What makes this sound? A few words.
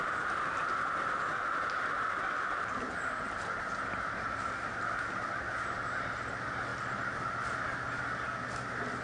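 bird flock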